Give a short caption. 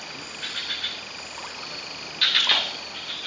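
Insects calling.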